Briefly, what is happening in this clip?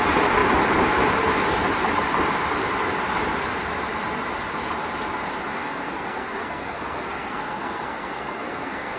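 SJ X40 double-deck electric multiple unit passing at speed. The rumble of its wheels on the rails swells as it comes by and fades as it heads off into the tunnel.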